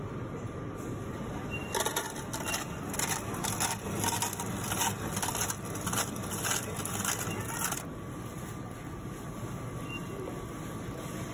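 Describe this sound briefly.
7-Eleven self-serve milkshake machine running as it makes and dispenses a shake into a paper cup.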